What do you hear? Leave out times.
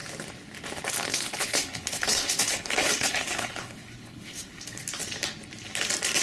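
Gift-wrapping paper crinkling in irregular bursts as a Chihuahua noses and pulls at a wrapped present.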